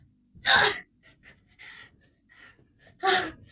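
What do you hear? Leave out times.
A child gasping and panting with exertion while jumping, in short breathy bursts.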